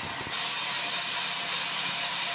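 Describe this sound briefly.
Bandsaw sawmill running, its blade cutting through a red meranti log with a steady high-pitched hiss.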